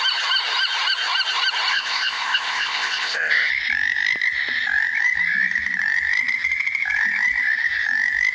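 Many rapid, overlapping honk-like bird calls for about four seconds. After a sudden cut, a tree frog calls in one continuous, wavering note, with a rapid low pulsing underneath.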